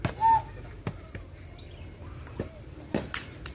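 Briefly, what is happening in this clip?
Sepak takraw ball being kicked back and forth: several sharp knocks of foot on the woven plastic ball, unevenly spaced.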